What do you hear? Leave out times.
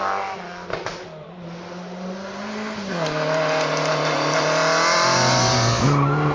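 Rally car engines revving hard through tight bends, the pitch climbing through the gears and dropping sharply on each lift-off and downshift.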